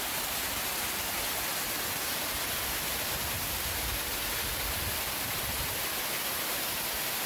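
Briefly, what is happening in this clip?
Fast-flowing river rushing over rocks in whitewater rapids, a steady rushing noise.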